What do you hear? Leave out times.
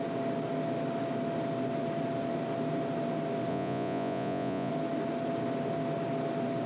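Wheel loader's diesel engine idling with a steady, even hum, heard inside its cab.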